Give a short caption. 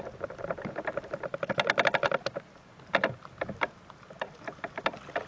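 The on-board sound of a small radio-controlled boat.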